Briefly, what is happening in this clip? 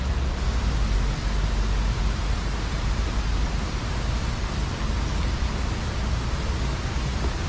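Steady rushing of a mountain stream swollen with rainwater, an even hiss of running water with a low rumble underneath.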